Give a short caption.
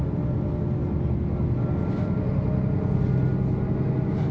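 1999 MAN NG 262 articulated city bus running under way, its diesel engine and drivetrain a steady drone whose pitch rises and falls slowly with the driving.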